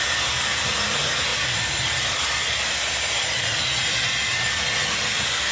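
Dyson Airwrap hot-air styler blowing air through a curling barrel as a strand of hair is wound on it: a steady, even rushing hiss.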